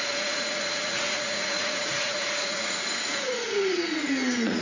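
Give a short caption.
Vacuum cleaner sucking sawdust out of a carved wooden panel.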